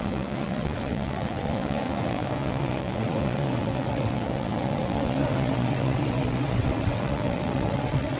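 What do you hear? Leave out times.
Jet ski engine running steadily at speed while towing a tube, over a constant rush of spray from the wake.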